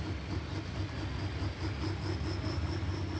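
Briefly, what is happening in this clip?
Turbocharged diesel engine of a John Deere super stock pulling tractor revving up at the starting line, with a high turbo whine climbing steadily in pitch as the revs build.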